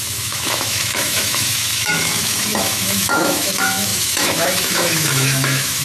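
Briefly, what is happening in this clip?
Chicken, capsicum and onion sizzling in hot oil in a metal pot while a metal slotted spoon stirs them, scraping and clacking against the pan.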